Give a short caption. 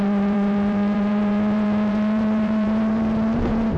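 VAZ-2109's carbureted 8-valve four-cylinder engine heard from inside the cabin, running loud at high revs under load. Its pitch creeps slowly upward with a few brief dips.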